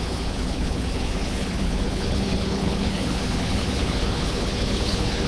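Steady background hiss with a faint even hum: the open ambience of a huge congregation standing silently in prayer, with no recitation.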